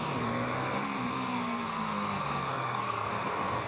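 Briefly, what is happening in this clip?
Motorcycle engine heard from on board, rising and falling in pitch again and again as it speeds up and slows in city traffic.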